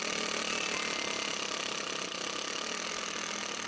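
Cordless impact driver running steadily, driving a self-drilling Tek screw through a wooden board into steel. The screw's drill point is boring into the steel while its threads are already biting into the wood.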